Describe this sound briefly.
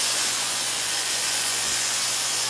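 Handheld hair dryer running steadily, blowing air through wet hair: an even rush of air over a low motor hum.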